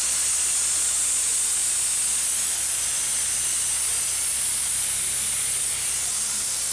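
Vacuum extractor running with a steady hiss and a low hum under it, sucking spent carbon cleaner and loosened carbon deposits out of the engine's combustion chambers into a clear collection canister.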